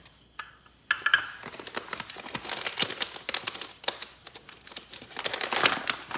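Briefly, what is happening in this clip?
Packaging crinkling and rustling in irregular bursts, with small clicks and knocks of kitchen handling while coffee is being made.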